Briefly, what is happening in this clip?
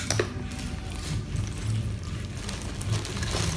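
Baby macaque biting and chewing a piece of crunchy food, with scattered small crunches and clicks over a low steady hum.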